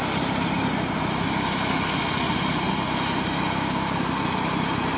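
Air-ambulance helicopter running on the ground, its turbine and rotor making a steady, unchanging noise.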